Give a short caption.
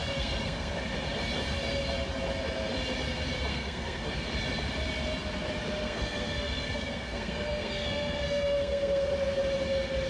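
Class 390 Pendolino electric train pulling into the platform and slowing, a whine that slowly falls in pitch over wheel and rail noise.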